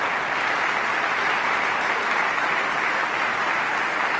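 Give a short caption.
Audience applauding in a long, steady round of clapping that neither builds nor fades.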